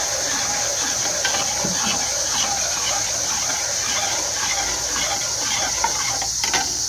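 A teaspoon stirring cocoa in a metal mess-kit pot, making soft scraping and light clinks against the pot's sides, with a couple of sharper taps near the end. A steady high-pitched drone runs underneath.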